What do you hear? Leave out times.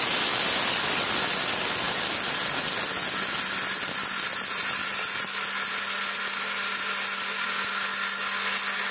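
Electric mixer grinder running at full speed, dry-grinding rice into flour.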